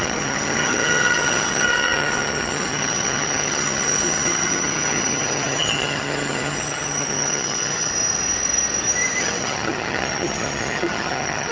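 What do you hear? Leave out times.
Busy city street traffic.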